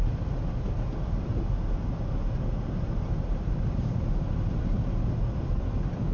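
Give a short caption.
Steady low rumble inside a car driving along a snow-covered, unplowed road: engine and tyres running over packed snow, with no change in pace.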